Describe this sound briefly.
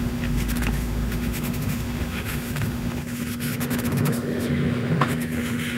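Colored pencil scratching faintly across watercolor paper in short shading strokes.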